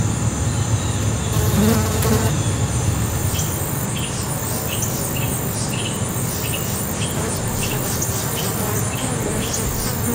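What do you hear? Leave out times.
Outdoor chorus of singing insects: a steady, high-pitched pulsing trill throughout.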